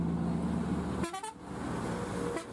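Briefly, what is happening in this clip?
Hino heavy trucks' diesel engines driving past.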